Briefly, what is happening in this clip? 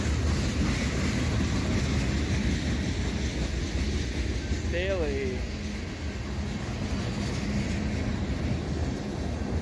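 Freight cars of a long CSX manifest train (boxcars, tank cars and covered hoppers) rolling past close by: a steady rumble of steel wheels on the rails, with a run of clicking as the wheels pass.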